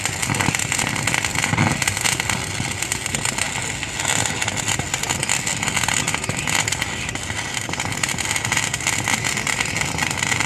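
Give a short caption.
Stick-welding arc from an inverter welding machine, crackling steadily as the electrode burns through a steel rebar to cut it.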